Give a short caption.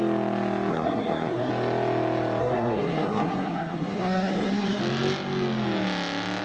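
Supercharged BMW M3 E92's V8 engine revving up and down repeatedly as the car drifts, with tyres squealing under the slides.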